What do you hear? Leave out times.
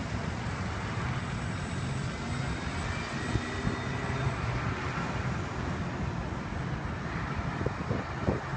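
Street traffic: the low rumble of a diesel city bus and passing cars and trucks.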